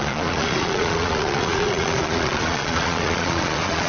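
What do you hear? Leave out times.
Shopping-centre atrium ambience: a steady even hiss of distant crowd chatter and building noise, with faint far-off voices echoing in the large hall.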